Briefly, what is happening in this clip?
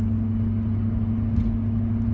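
A vehicle's engine heard from inside the cabin as it accelerates.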